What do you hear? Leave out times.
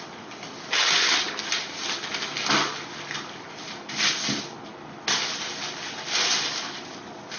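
Sheets of newspaper rustling and crinkling as they are handled and smoothed flat on a table, in several bursts.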